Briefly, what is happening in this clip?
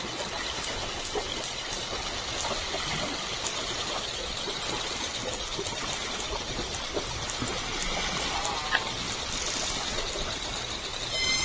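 Underwater hiss picked up by a hydrophone, with scattered faint clicks.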